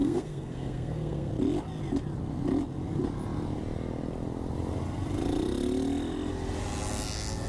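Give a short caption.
Honda CG 160 Start's single-cylinder engine, running with its air filter removed, rising and falling in a series of short throttle blips while riding.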